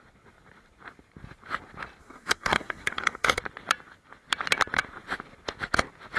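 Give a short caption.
Rubbing, crackling and scraping on a camera strapped to a walking German Shepherd: fur and harness working against the mount, with clicks of its paws on a stony path.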